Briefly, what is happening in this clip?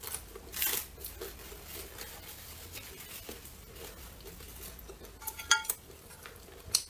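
Close-miked eating: crunchy bites and chewing of a fried vegetable pancake, heard as many short, sharp crunches and wet mouth clicks.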